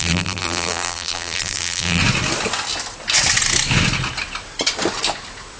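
Zündapp Typ 442-17 moped's 50 cc two-stroke engine being turned over by pedalling, in three strokes about every second and three-quarters, without catching; a few sharp clicks about four and a half seconds in as the pedalling stops. The engine will not start, a fault the owner has had since filling it with new fuel.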